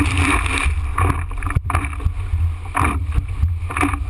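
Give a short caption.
Water rushing and spraying over a surfboard-mounted action camera's housing as the board rides a breaking wave: a constant heavy low rumble with irregular splashes and knocks.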